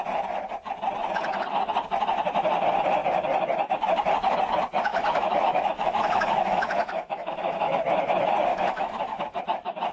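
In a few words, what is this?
chicken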